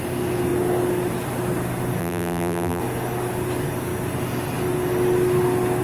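Steady, faint mechanical hum with a held low tone, the sound of a distant engine.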